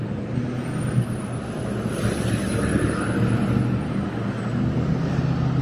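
Road traffic passing close by: cars and a semi-truck driving past, a steady engine hum with tyre noise. It grows louder toward the end as the tractor-trailer goes by.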